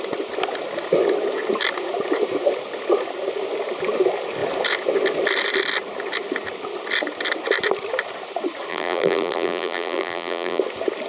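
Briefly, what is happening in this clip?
Muffled underwater sound of sea water heard through a camera in a waterproof housing, with scattered clicks and a few short bursts of hiss.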